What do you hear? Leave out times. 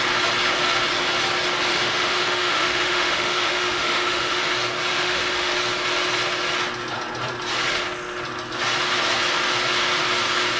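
Craftsman drill press running slowly, about 150 RPM, driven by an added 1/3-horsepower sump pump motor through a 4-to-1 belt reduction, its 3-inch hole saw cutting into half-inch plywood: a steady motor hum with the saw's cutting noise.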